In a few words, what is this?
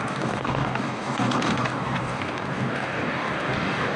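traffic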